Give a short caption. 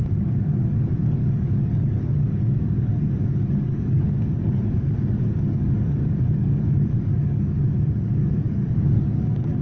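Cabin noise of a Boeing 787-9 climbing after takeoff, heard at a window seat: an even, low rumble of its GEnx-1B engines and the airflow, with a faint steady tone above it.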